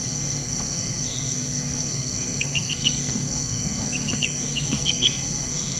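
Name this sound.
chicks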